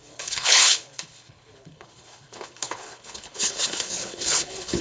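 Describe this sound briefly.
Blue painter's tape being pulled off the roll in short rasping rips and pressed down, with scattered taps and crinkles.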